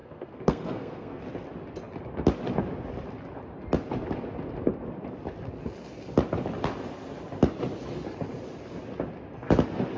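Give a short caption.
Many fireworks and firecrackers going off at once across the surrounding streets: a continuous crackle of bangs and pops near and far.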